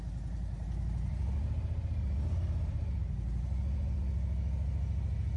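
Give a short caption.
Harley-Davidson V-twin motorcycle engine idling loudly and steadily just after being started.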